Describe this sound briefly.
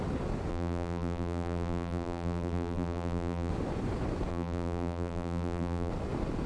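Steady rush of wind on a helmet-mounted microphone while riding a Yamaha Lander 250 motorcycle at high speed, with its engine running underneath the wind noise.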